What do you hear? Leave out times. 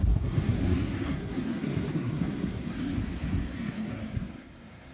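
Wind buffeting the microphone of a camera moving down a groomed ski slope, mixed with the rough rumble of sliding over snow.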